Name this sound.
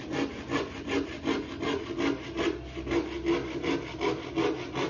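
hand saw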